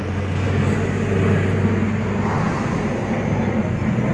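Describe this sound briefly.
Car driving through city traffic, heard from inside the cabin: a low hum and a few knocks.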